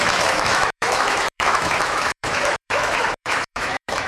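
Audience applauding, with the sound cutting out for a split second several times.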